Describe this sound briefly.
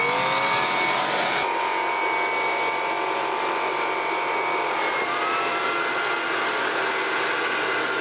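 Cecotec Conga RockStar 200 Elite cordless stick vacuum running.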